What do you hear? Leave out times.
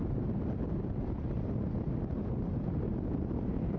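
Steady wind buffeting the microphone: an even, low-heavy noise with no distinct tones.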